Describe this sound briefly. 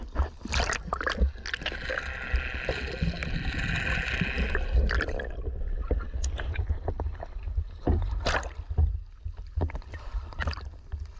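Seawater sloshing and gurgling around a camera held at the surface on a pole as it dips under and comes back up, with a steady low rumble.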